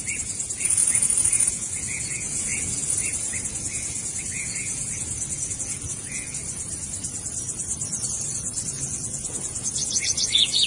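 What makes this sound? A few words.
insects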